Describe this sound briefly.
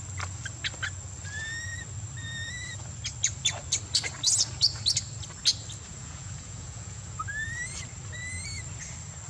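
Infant long-tailed macaque crying.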